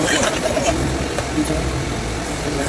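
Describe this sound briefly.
Indistinct voices over a steady low rumble, with a few short clicks and rustles.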